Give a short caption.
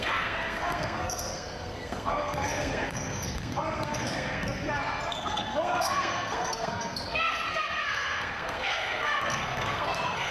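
Basketball game sound in an echoing gymnasium: a basketball bouncing on the hardwood floor amid players' and spectators' voices calling out and talking throughout.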